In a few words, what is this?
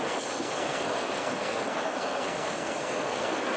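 subway train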